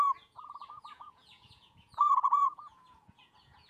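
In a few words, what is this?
dove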